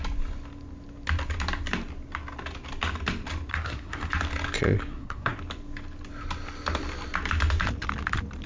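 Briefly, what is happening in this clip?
Computer keyboard typing in quick runs of keystrokes.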